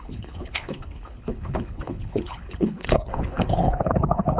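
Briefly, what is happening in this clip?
Wind and choppy water slapping at a GoPro's microphone as it is lowered to the river surface.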